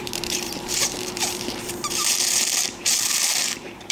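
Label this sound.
sucking through straws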